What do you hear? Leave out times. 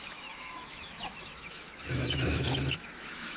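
Young chickens clucking and peeping in short, scattered calls.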